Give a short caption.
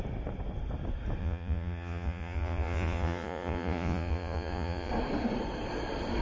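Passenger train running on rails: a steady rumble of wheels with scattered clicks over joints and points.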